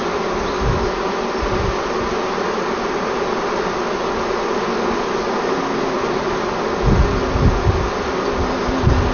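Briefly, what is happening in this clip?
A swarm of honeybees buzzing steadily as they move into their new hive.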